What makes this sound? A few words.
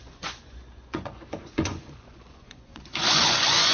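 power drill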